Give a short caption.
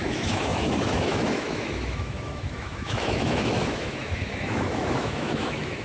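Ocean surf.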